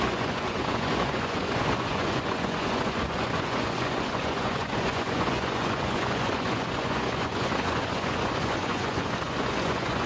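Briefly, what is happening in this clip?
Heavy rain pouring steadily onto a wet paved street, a dense, even hiss of drops that neither builds nor breaks off.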